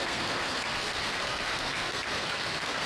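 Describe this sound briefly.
Falcon 9 rocket's nine Merlin 1D first-stage engines at full thrust just after liftoff: a steady rushing noise with crackling throughout.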